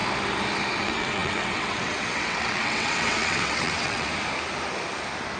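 Steady road traffic noise: engines running and tyres on the road, with a constant low engine hum that eases slightly near the end.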